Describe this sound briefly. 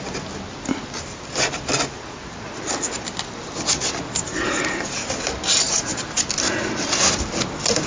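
Cardboard template being handled and held against a plastic mud flap: irregular rustling, scraping and light knocks.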